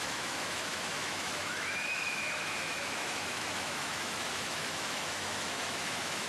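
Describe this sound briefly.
Steady rushing and splashing of water from the pools and fountain jets of an indoor water park.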